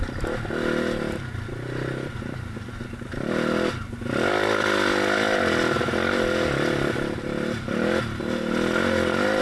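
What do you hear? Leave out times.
Stomp KZR 140cc four-stroke pit bike engine being ridden off-road, heard from an onboard camera.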